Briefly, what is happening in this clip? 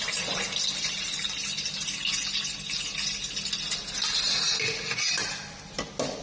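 Crab water being poured from a stainless steel bowl into a stainless steel pot, a steady trickle and splash as the clear top liquid is decanted off the settled crab.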